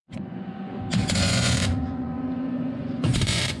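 Welder tack-welding a sheet-steel patch into a rusted truck cab floor: two short bursts of arc crackle, one about a second in and a shorter one near the end, over a steady hum.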